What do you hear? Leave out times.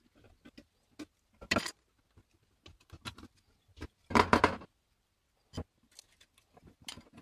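A steel hand tool scraping, clicking and tapping against the metal edge plate and fittings of an old wooden spirit level, in short irregular bursts.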